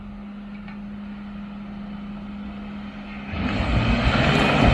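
Jeep engine running with a low steady hum, then a louder, rougher rush of engine and tyre noise comes in about three and a half seconds in.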